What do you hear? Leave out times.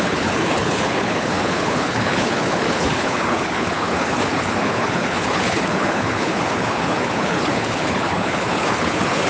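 Steady rush of river rapids: fast white water pouring over rocks.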